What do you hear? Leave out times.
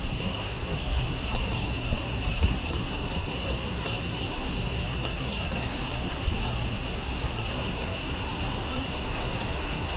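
Small songbirds giving runs of short, very high, thin call notes several times, with a few faint clicks, over a steady background hiss.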